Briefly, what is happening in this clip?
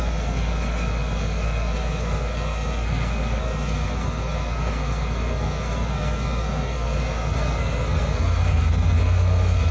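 Diesel engine of a Volvo EW205 wheeled excavator running steadily.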